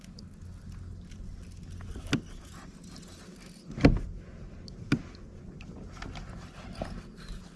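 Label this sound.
kayak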